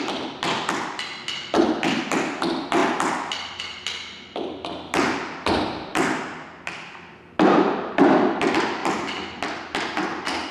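Tap shoes striking a wooden floor in a quick, uneven run of paddles, heel and toe drops and shuffle ball changes, with short pauses, mixed with the click of drumsticks.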